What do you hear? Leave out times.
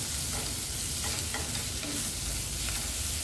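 Wooden spatula scraping and clicking against a nonstick frying pan and a wooden bowl as chopped chilies go into hot oil with shredded young papaya, over the sizzle of stir-frying.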